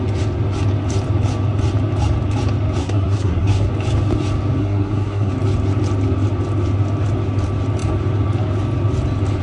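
Boiled potatoes rubbed over a stainless-steel box grater: a soft, repeated scraping of about two to three strokes a second, clearest in the first half, over a steady low hum.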